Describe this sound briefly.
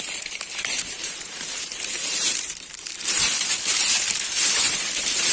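Rustling and crackling of forest-floor litter and undergrowth, coming in several surges, as someone moves through it.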